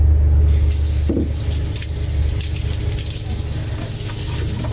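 Water running from a kitchen tap, starting a little under a second in and continuing steadily. A steady low hum sounds under it and fades after the first second or so.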